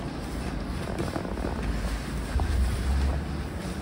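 Low rumble of microphone handling noise as the phone moves about, with a few faint light clicks.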